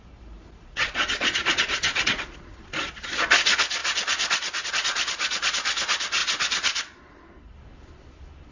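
A small wooden disc sanded by hand, rubbed back and forth on a sheet of sandpaper in quick, even, scratchy strokes. It comes in two bursts: a short one about half a second in, then a longer one of nearly four seconds.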